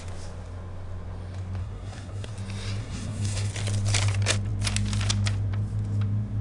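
Sheet of folded lined notebook paper rustling and crackling as it is handled and unfolded, in a cluster of short crisp rustles over a steady low hum.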